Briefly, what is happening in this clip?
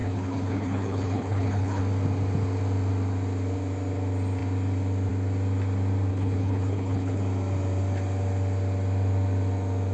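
Bobcat skid-steer loader's diesel engine running at a steady, even pitch while the loader moves about.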